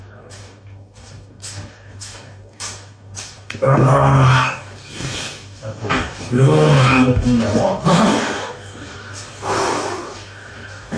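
A man panting in short, sharp breaths through his mouth, about three a second, in reaction to the capsaicin burn of an extreme chili chip. About four seconds in he breaks into several loud, pained vocal sounds.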